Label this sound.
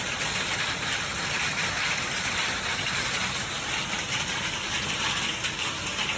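rain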